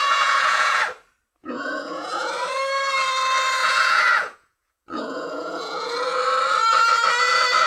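A pig held down on the ground for slaughter, squealing in distress: three long squeals with short breaks between them.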